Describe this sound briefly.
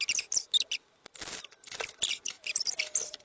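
Hot glue gun in use, the trigger squeezed again and again as glue is laid on cardboard: irregular crackling clicks with a few faint squeaks.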